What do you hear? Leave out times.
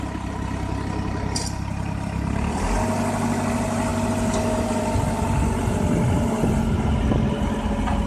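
Engine of a truck-mounted crane running steadily.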